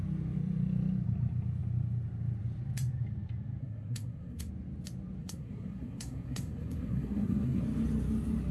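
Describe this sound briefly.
Low rumble of passing road traffic that swells and fades several times, with scattered sharp clicks throughout.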